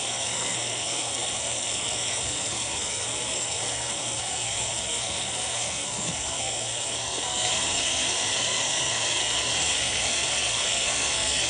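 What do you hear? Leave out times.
Steady hiss of air in a fuel tank's vacuum-test rig while vacuum is being drawn on the tank.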